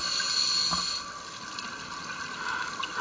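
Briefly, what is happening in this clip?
Scuba diver's exhaled bubbles from a regulator underwater.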